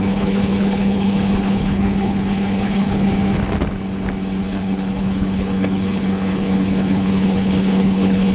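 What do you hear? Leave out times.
Gyroplane engine and propeller running at a steady cruise drone, mixed with rushing wind.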